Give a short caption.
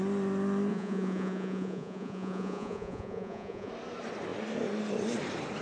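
Rally cars driven hard on a snowy stage, one after another: engines revving high, their pitch climbing and falling again and again as the drivers shift gears and lift off.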